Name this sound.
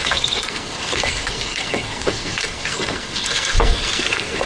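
dry plant material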